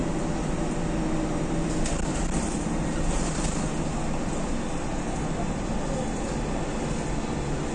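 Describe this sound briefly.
Diesel engine of an Alexander Dennis Dart single-deck bus running steadily under way, heard from inside the passenger saloon.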